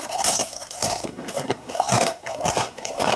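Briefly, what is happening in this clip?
Close-miked crunching and chewing of okra pods: a dense run of crisp, crackly crunches.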